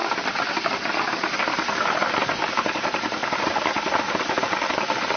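KD-2000 mini rotary tumbler running, its turning drum making a steady, dense rattle as the polishing media and cast copper and bronze arrowheads tumble inside.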